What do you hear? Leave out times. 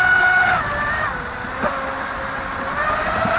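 RC jet ski's water-cooled brushless inrunner motor and jet drive whining over the rush of water.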